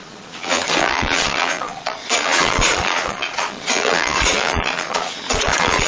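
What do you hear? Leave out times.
Briggs & Stratton push-mower engine cranked by repeated pulls on the recoil starter rope, each pull a noisy burst with low thumps, not catching and running.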